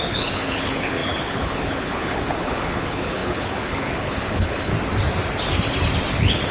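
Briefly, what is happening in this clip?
Small songbirds chirping in short phrases a few times over a steady rushing background noise with a low rumble.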